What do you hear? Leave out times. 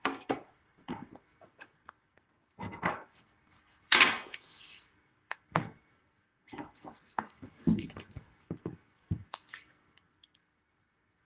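Hands handling and opening a cardboard trading-card box on a tabletop: a string of irregular knocks, clicks and scrapes as the box is gripped and its lid worked off.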